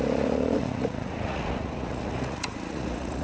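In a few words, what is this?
dirt bike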